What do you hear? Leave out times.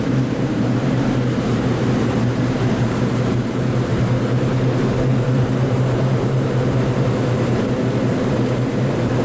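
Walk-in cooler's refrigeration unit running with a steady low drone.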